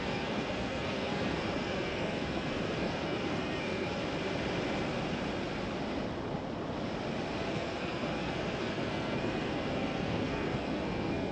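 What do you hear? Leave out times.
A car driving along a narrow country lane: a steady rush of tyre and road noise over the running engine.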